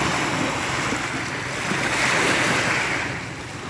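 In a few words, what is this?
ocean waves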